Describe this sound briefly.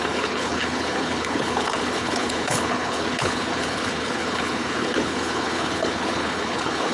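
Plastic interior trim panels being fitted back into place: a scattered series of sharp clicks and knocks over a steady background hum.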